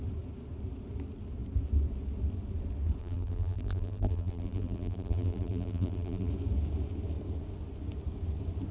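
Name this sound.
wind noise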